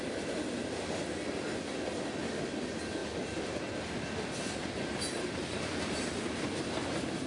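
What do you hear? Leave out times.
Freight cars of a Union Pacific manifest train rolling past at speed: a steady, loud rumble of steel wheels on rail, with occasional clicks as the wheels pass over the track.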